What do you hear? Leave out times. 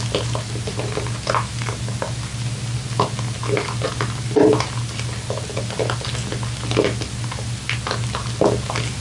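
Soapy hands rubbing and squeezing thick bar-soap lather, giving faint, irregular wet squishes and squelches.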